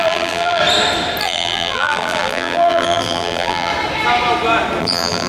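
Indistinct voices of players and spectators calling out in an echoing gym, with short high sneaker squeaks on the hardwood court about a second in and again near the end.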